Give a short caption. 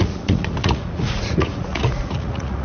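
Footsteps on a floating dock: irregular low thumps mixed with many sharp clicks and knocks.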